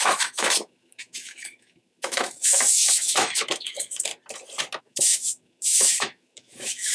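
A sheet of paper handled on a sliding paper trimmer: irregular rustles and swishes as the paper is slid, lifted and laid back down, with the trimmer's blade drawn along its rail to cut it.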